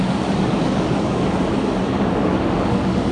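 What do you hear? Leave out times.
Heard from inside a car's cabin in an automatic car wash: water spray hisses against the windshield.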